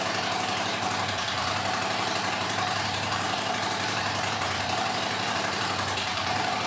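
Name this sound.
motorcycle engine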